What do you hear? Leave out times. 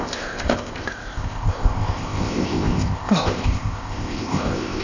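A Trek Fuel EX 7 mountain bike rolling fast over a sandy dirt trail.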